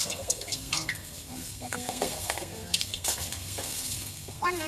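Spinach leaves frying in a pan of hot oil: a steady sizzle with many small crackles.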